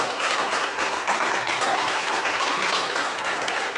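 Church congregation applauding, the clapping easing down toward the end.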